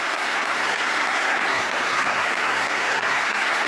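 Audience applauding at the end of a keynote talk: sustained, steady clapping from a large crowd in a hall.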